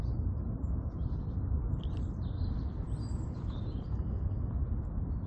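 Small birds chirping and calling in short high notes, busiest in the middle, over a steady low outdoor rumble.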